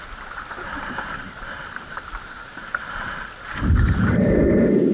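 Kayak paddling: paddle strokes and water washing along the kayak's hull, with a much louder low rush starting about three and a half seconds in and lasting over a second before cutting off suddenly.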